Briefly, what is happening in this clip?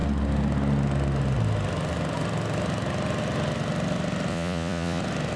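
Walk-behind rotary lawn mower's small petrol engine running steadily while cutting grass, its pitch shifting a little a few times as it works.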